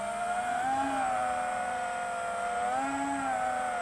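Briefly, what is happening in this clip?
FPV drone's brushless motors and propellers whining in flight.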